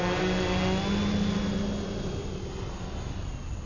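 Quadcopter's brushless motors and 10-inch propellers buzzing in flight: a steady pitched drone with many overtones that fades after about two seconds.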